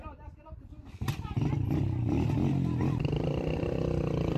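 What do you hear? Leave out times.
People talking in a string of short outdoor clips.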